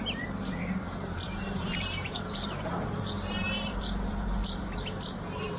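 Budgerigar chirping and warbling in quick, repeated short calls, over a steady low background hum.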